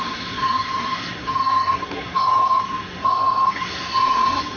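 Backup alarm on a JCB telehandler beeping steadily, about one half-second beep a second, as the machine reverses, with its engine running underneath.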